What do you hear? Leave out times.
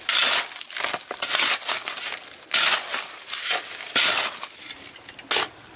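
Dry rustling and crunching in irregular strokes, several close together.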